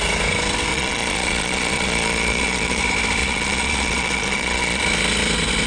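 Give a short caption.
KTM 300 EXC's two-stroke single-cylinder engine pulling steadily at road speed.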